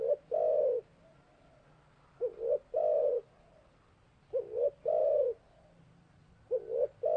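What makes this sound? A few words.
spotted dove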